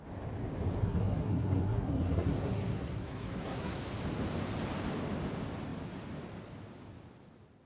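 Heavy sea surf breaking against rocky cliffs: a wave crashes with a low rumble in the first seconds, a second surge of hissing spray follows a few seconds later, then the sound fades away.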